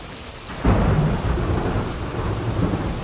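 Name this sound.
thunderstorm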